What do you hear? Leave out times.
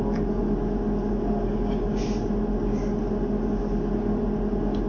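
Steady mechanical hum of kitchen equipment, with a few faint soft taps and rustles as thin sheets of peeled cucumber are laid flat and stacked on a cutting board.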